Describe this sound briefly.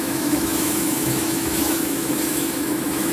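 Green chili paste sizzling in oil in a stainless steel pan as it is stirred with a spatula, over a steady low hum.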